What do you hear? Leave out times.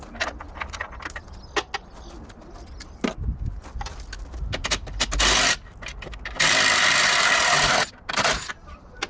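Light metallic clicks and jangling, as of tools or metal parts being handled.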